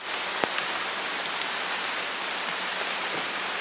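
Steady rain falling on jungle foliage, an even hiss with a few sharper drops, starting suddenly just after the start and cutting off abruptly near the end.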